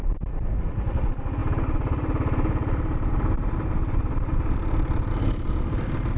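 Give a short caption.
Motorcycle running at road speed with heavy wind rumble on the microphone.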